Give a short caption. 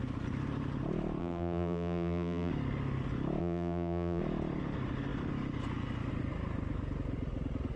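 An engine running.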